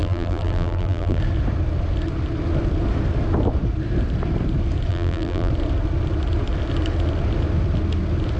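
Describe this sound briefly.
Wind buffeting the microphone on a moving bicycle: a steady low rumble.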